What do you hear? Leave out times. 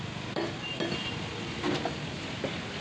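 Butcher's cleaver chopping through beef and bone on a wooden stump block.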